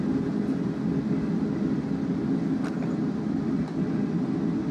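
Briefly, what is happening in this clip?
Hammer striking a hand punch to drive a hole through the hot, flattened, forge-welded end of a 12 mm square steel hook on an anvil.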